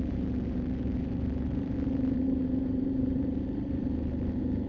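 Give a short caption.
Moto Guzzi V7's air-cooled transverse V-twin running under way.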